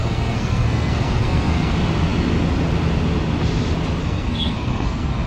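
Steady low rumble of road traffic in the background, unbroken throughout.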